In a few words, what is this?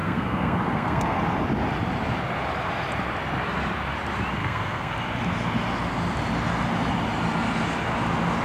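jet engine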